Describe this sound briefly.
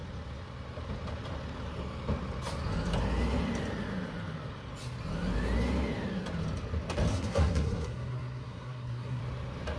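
Automated side loader garbage truck (WhiteGMC Amrep Octo) running its diesel engine while the lifting arm tips carts into the hopper: a whine rises and falls several times as the arm cycles.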